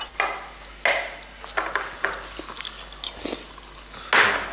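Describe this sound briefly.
Close chewing and biting of a mouthful of food.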